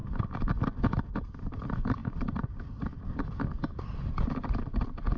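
A pony being ridden, heard through a GoPro carried by the rider: hoofbeats and tack knock irregularly over a continuous low rumble of movement and wind on the microphone.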